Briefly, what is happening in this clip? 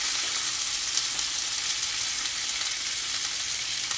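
Food sizzling steadily in a frying pan over a gas burner while being stirred with a utensil.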